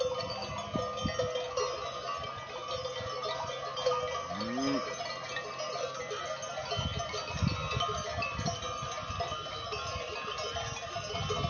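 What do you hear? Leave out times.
Many cowbells clanking and jingling without pause as a herd of cattle moves and grazes, with cows mooing now and then.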